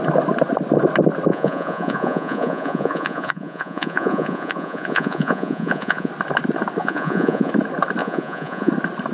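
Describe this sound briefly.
Underwater crackling and clicking of small rocks rolling across the sea floor in the current.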